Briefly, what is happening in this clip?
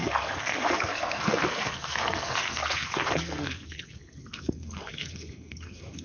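Water splashing and streaming off a fine-mesh shrimp seine net as it is hauled up out of shallow water.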